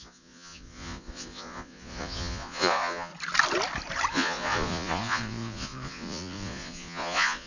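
Water splashing and sloshing in a hole in the ice as a magnet fishing catch is swished and rinsed. It is fairly quiet at first, then busy with sharp splashes from about two and a half seconds in.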